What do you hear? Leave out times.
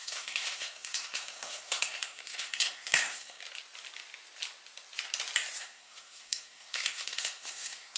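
A plastic piping bag and a plastic glove crinkling and crackling as a spoon loads the bag with soft cheese filling, with a few sharp clicks.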